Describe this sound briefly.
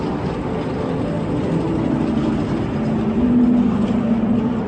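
Steady background ambience of an indoor shopping arcade.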